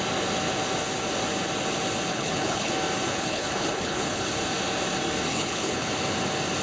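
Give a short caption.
MD902 Explorer NOTAR helicopter's twin turboshaft engines running on the ground: a constant turbine whine with several steady tones over an even hiss.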